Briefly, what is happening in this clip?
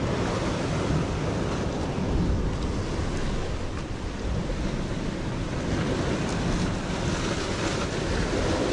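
Sea surf surging and washing through a narrow rock channel, swelling louder with a few surges, over wind rumbling on the microphone.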